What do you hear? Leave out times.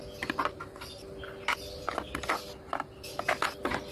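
Small plastic cosmetic bottles, tubes and lipsticks being picked up, set down and knocking against each other and a plastic drawer: a run of light clicks and clacks at an irregular pace. A faint steady hum sits underneath.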